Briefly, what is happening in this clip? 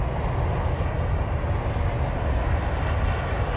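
Boeing 737-900ER's CFM56-7B turbofan engines as the airliner comes in over the runway, touches down and rolls out.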